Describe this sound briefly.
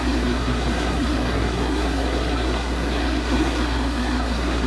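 Steady low hum with a faint even hiss.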